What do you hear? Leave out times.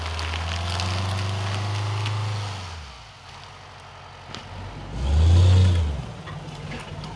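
Oshkosh LVS heavy truck's Detroit Diesel 8V-92 two-stroke V8 diesel revving up and easing off again and again as it strains to pull out a tree stump on a tow strap. Underneath runs crackling and rustling from the stump's roots and branches tearing loose.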